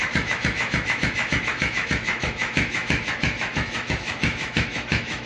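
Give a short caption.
Electric flopping fish cat toy running on a tile floor: its motor whirs and its tail flaps and slaps in a rapid, regular rhythm.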